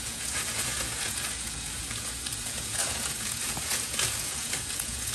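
Pot of green beans simmering on the stove, a steady sizzling hiss with a few faint ticks.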